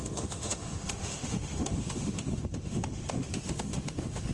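Water splashing and slapping against a boat's side as a hooked fish thrashes at the surface, with irregular sharp slaps and knocks over wind buffeting the microphone.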